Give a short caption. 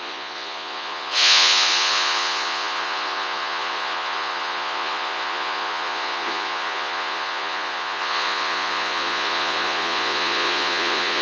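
JR Shikoku 1200/1500-type diesel railcars standing at a platform.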